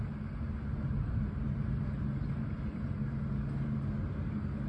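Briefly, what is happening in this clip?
Narrow-gauge diesel locomotive hauling a sugar-cane train, its engine hum growing steadily louder as it approaches.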